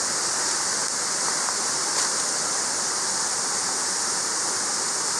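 Steady rushing water of a rainforest stream under a constant high hiss, with a couple of faint clicks about one and two seconds in.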